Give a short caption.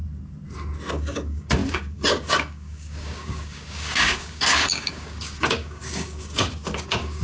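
Irregular metal clinks, scrapes and knocks of a screwdriver and parts being handled as the valve cover comes off an air-cooled VW flat-four's cylinder head, over a steady low hum.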